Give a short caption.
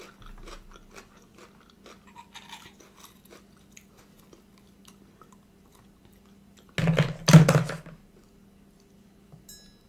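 Close-miked biting and chewing of raw green herbs and vegetables: repeated short wet crunches.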